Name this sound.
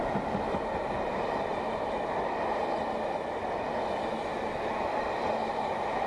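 steam train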